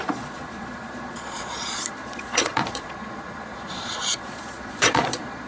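X-Acto No. 17 chisel blade scraping across the top of a model plate-steel load, cleaning off squeezed-out glue: a few faint, short scrapes with a couple of light ticks.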